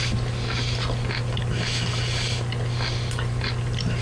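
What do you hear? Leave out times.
A person chewing a crunchy pickled gherkin: faint, irregular crunches while the mouth works on it.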